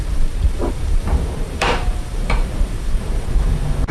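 A few faint, scattered clicks over a low background hiss, the sharpest about two seconds in and another near the end.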